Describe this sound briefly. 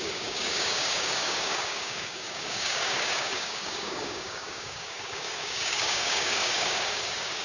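Small waves breaking and washing up on a sandy beach.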